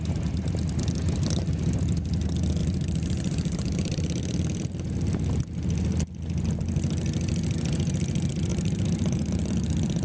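A group of motorcycle engines running as the bikes cruise along together, a steady low rumble with a hiss of rushing air over it. The sound drops briefly twice around five and a half seconds in.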